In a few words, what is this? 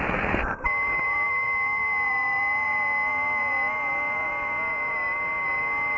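radio signal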